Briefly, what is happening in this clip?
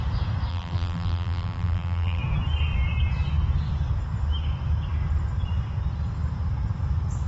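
Songbirds chirping in short phrases at intervals, with a rapid, evenly pulsed trill a few times, over a steady low rumble of outdoor background noise.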